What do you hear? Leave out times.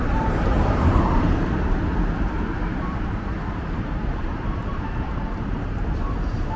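City street traffic: a steady wash of passing cars.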